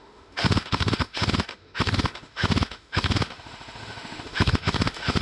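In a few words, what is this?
airsoft gun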